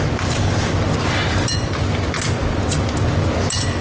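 Shell of a grilled egg being peeled off by hand, giving a few sharp, scattered crackling clicks as pieces break away.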